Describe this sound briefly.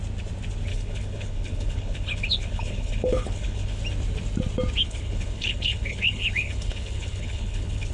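Birds chirping in short, scattered calls.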